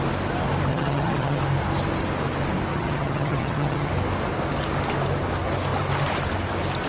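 Boat motor running steadily with a low hum over a wash of water noise, with a few light clicks near the end.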